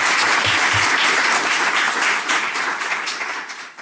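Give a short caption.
Audience applauding: dense clapping that slowly fades.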